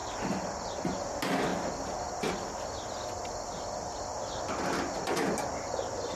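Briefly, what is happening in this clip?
Scattered sharp clicks and knocks as a sheet-metal chicken nest box is handled and its zip ties cut, over a steady chorus of crickets.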